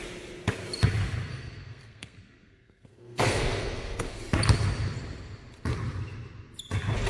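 Basketballs bouncing and thudding on a hardwood gym floor, each impact followed by an echo in the large hall, with a short lull about two seconds in.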